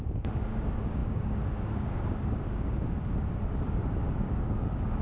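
Steady rumble of a car driving along a paved road, with wind noise on the microphone. A short click about half a second in.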